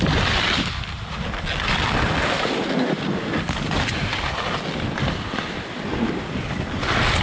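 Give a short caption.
Skis scraping and hissing through snow in a run of quick turns, the noise swelling with each turn, with wind rushing over the microphone.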